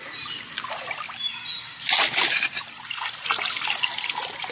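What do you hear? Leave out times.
Shallow creek water trickling and splashing as a hand net is scooped through it and boots shift among the rocks.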